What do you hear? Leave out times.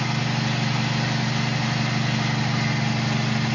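Peanut grinding machine, a pulley-driven mincer-type grinder, running steadily with an even hum while it grinds roasted peanuts into a coarse paste.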